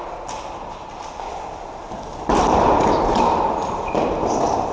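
Floorball play: sharp clacks of sticks hitting the plastic ball and the ball striking the rink boards, several times over a steady hall noise that gets suddenly louder about two and a half seconds in.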